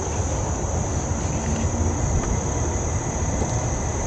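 Steady, unbroken high-pitched insect chorus, over a low rumble.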